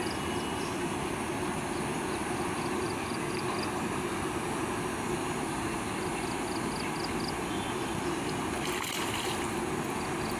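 A short splash at the surface of a still pond about eight and a half seconds in, at the line of a bamboo hook-fishing rod, over a steady outdoor background rumble with faint runs of quick high chirps.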